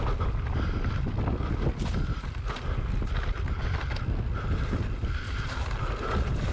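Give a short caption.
Wind buffeting the microphone of a mountain bike rider's camera on a dirt singletrack descent, with a steady low rumble, tyre noise and frequent short knocks and rattles from the bike over the rough ground.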